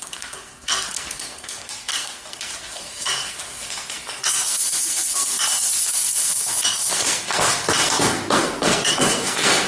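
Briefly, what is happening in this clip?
Improvised percussion on a concrete balustrade: hands tapping and slapping the stone in a dense, fast, irregular run of knocks, some with short ringing pings.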